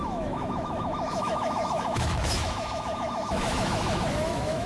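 Police siren, switching from a slow wail to a fast yelp and back to slow rising sweeps near the end, with a loud rushing noise under it about two and three and a half seconds in.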